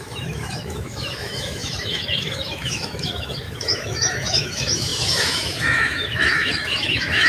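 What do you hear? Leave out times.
Small birds chirping, many short calls overlapping throughout, over a steady low rumble.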